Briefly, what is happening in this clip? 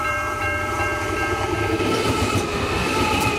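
Passenger carriages rolling past, with steady wheel-on-rail noise.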